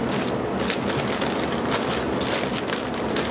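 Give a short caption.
Laminar flow hood blower running with a steady whoosh and low hum, with a few sharp clicks from handling the bagged tins and the heat sealer.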